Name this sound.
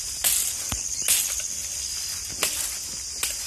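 branches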